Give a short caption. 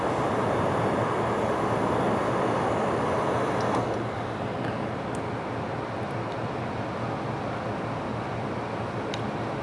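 Glassblowing bench torch flame burning with a steady hiss.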